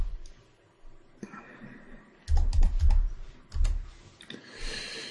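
Computer keyboard being typed on, in three short bursts of keystrokes with pauses between.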